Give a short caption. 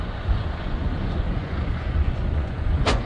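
Wind buffeting the microphone, a low fluctuating rumble.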